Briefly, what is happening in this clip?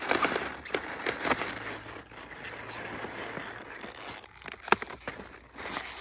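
Continuous rustling and crackling of garden plants and leaves being handled, with several sharp clicks scattered through it.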